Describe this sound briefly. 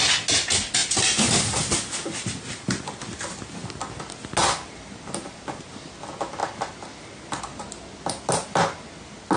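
A pet crow's beak and claws tapping and clicking irregularly on a branch perch and a wooden floor.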